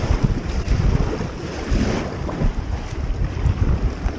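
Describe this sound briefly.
Fast, muddy creek water rushing and splashing against the bow of an inflatable packraft running a riffle, with wind buffeting the microphone.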